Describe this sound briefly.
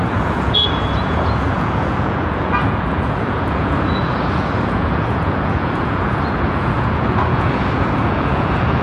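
Steady hum of distant city traffic.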